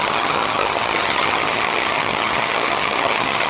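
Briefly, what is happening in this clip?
A waterfall and the stream below it rushing over boulders: a loud, steady rush of water.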